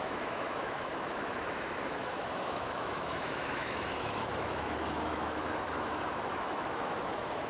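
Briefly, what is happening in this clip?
Road traffic passing on a city street.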